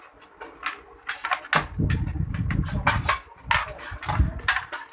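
Handling noise from working on a metal circuit breaker enclosure and its wiring: a string of short clicks and knocks, with low rubbing and rustling in the middle as the wires are moved.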